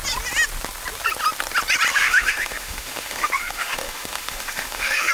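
Several women squealing and laughing in high voices at once, in a handful of bursts of excited cries.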